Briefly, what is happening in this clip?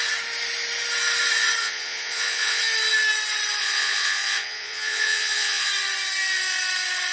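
Small electric die grinder running with a cone-shaped burr grinding the edge of a steel tube: a steady high whine with a rasping grind, its pitch sagging slightly and recovering as the burr bites into the metal and eases off.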